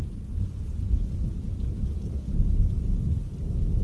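Low, rolling thunder rumble over steady rain, running as a continuous background ambience.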